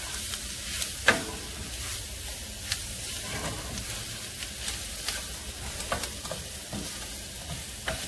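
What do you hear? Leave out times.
Diced chicken, green bell pepper, onion and mushrooms sizzling in a nonstick frying pan as a spatula stirs them, while the flour is being cooked through. A steady frying hiss runs throughout, with a few sharp clicks of the spatula against the pan.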